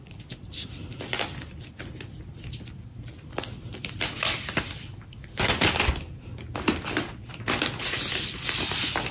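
Clear plastic protective film being peeled off a laptop's aluminium underside, crinkling and crackling in a string of sharp crackles that run together into a longer steady rustle near the end.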